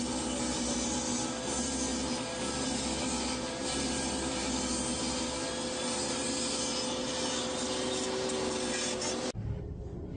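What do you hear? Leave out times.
Jobsite table saw running and cutting wood as the stock is fed through on a clamped sled, with a steady motor whine under the cutting noise.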